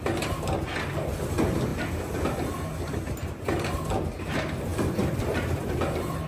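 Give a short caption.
Automatic power-cord assembly machine running.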